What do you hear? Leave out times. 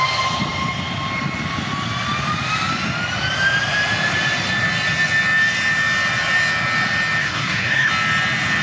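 Airbus A320-family airliner's jet engines spooling up for takeoff.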